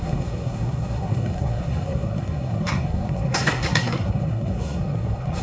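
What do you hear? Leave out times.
Stir-fried morning glory and its sauce sliding, dripping and pouring from a tilted enamel pot into a bowl, with a few short knocks and scrapes of a wooden spatula against the pot. A steady low hum runs underneath.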